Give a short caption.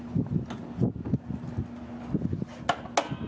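Hood of a 1994 Honda Civic hatchback being released and lifted: a few sharp clicks and knocks from the latch and hood.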